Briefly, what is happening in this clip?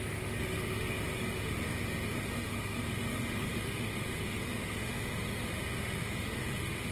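Antonov An-2's nine-cylinder radial engine and propeller running steadily in flight, a loud, even drone inside the cockpit.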